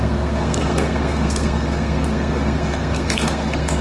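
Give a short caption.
Young macaque nibbling and chewing small pieces of food, with scattered crisp clicks and crunches from its bites over a steady low hum.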